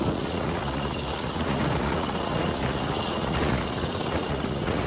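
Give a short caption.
Firefighting helicopter hovering low close by while it dips its underslung water bucket.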